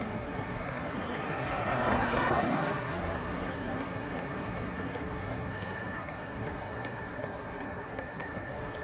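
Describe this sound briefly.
Steady traffic and road noise heard from inside a car.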